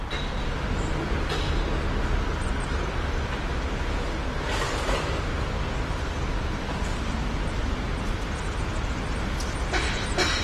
Elgar Rd S, Reading, UK - Construction sounds of 112 new apartments across the river from my house
Across the river from me they are building 112 apartments. Sony M10 with Primo boundary array.